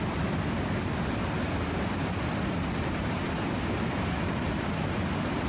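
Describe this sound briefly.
Steady rushing noise of the Iguazu Falls waterfalls and the churning whitewater river below them, an even noise without breaks.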